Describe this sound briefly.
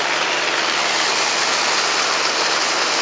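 Forage blower running steadily while chopped corn silage is fed into it from a forage wagon. A continuous rushing hiss of silage being blown up the pipe into the silo sits over a steady machine hum.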